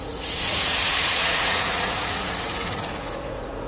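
Water poured into a hot pressure pan of roasted wheat rava and vegetables, hissing and sizzling loudly as it hits the hot pan. The hiss starts suddenly about half a second in and fades away slowly over the next few seconds.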